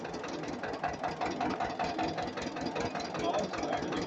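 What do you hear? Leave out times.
A vehicle engine running steadily with rapid, even firing pulses.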